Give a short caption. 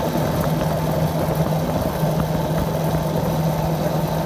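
A motor running steadily, with a low hum that shifts a little in pitch over a higher steady whine.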